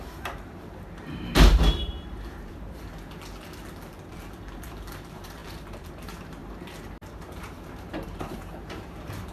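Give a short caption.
Plastic casing of a Mitsubishi Electric split air-conditioner indoor unit being handled during installation: scattered light clicks and taps.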